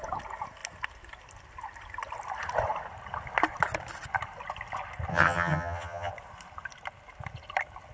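Underwater sound from a diver's camera: irregular gurgling and bubbling, with many scattered small clicks and crackles.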